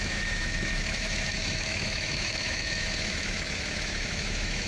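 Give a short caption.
Diesel city buses idling and running nearby, a steady low rumble.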